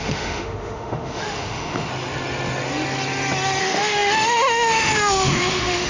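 Radio-controlled speedboat's motor whining at high speed as the boat makes a pass. It gets louder towards the middle and drops in pitch as the boat goes by, with the hiss of its spray at the loudest point.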